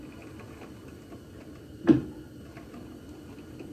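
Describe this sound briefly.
Scattered metallic clicks and knocks from a boring bar and tool post being adjusted by hand on a mini metal lathe while centre height is set.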